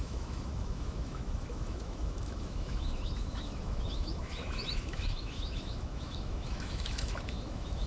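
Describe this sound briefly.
River water lapping under a steady low rumble.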